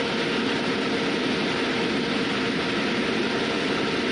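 Cooling fan of an EMotorWerks SmartCharge-12000 EV charger running steadily while it charges under load: an even rushing noise with a faint constant tone.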